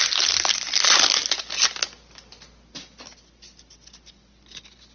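Wrapper of a pack of football trading cards being torn open and crinkled for about two seconds, followed by a few faint clicks as the stack of cards is slid out and handled.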